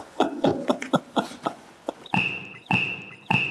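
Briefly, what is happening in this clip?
Red plastic squeaky toy hammer bonking someone on the head: a quick run of sharp taps and clicks.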